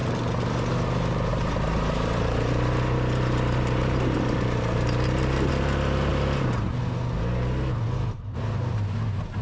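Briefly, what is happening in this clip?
ATV engine running under load while pushing snow with a front-mounted plow blade, its note rising and falling with the throttle.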